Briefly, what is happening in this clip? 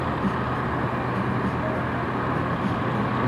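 Steady city traffic noise with a constant low hum and no distinct events.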